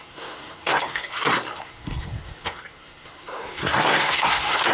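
Water sloshing and splashing in a bathtub as a pig moves about in it, with a few sharp knocks early on. The splashing grows louder near the end as she heaves herself up to climb out.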